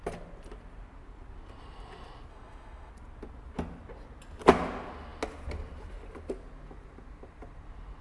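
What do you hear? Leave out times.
Sharp plastic clicks and snaps as a glued car headlight lens is pried from its housing with a spatula.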